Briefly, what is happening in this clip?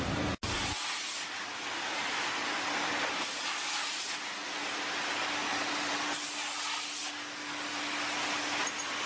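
Haas wafer baking line running: a steady, even machine noise with a faint steady hum.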